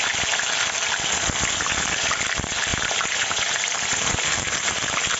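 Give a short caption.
Pieces of tofu frying in hot oil in a wok.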